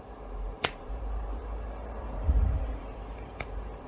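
Small scissors snipping the jump threads of a machine embroidery: two sharp snips, one about a second in and one near the end, over a low rumble that is loudest around the middle.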